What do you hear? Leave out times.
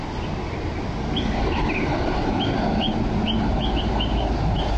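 Steady wash of surf breaking on the beach, with wind on the microphone.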